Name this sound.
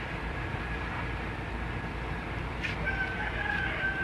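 rooster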